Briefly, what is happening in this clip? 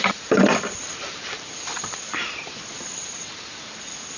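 Thin bamboo sticks knocking and clattering against one another and a wooden plank as a bamboo fish trap is put together by hand, in a few separate bursts.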